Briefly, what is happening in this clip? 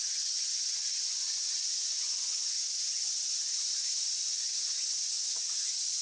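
A dense, steady chorus of cicadas in the summer woods, a continuous high-pitched drone.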